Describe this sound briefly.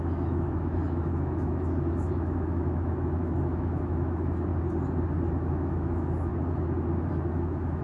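Steady cabin noise inside a Boeing 737-8: the low drone of its CFM LEAP-1B engines under a constant rush of airflow, with no change in pitch or level.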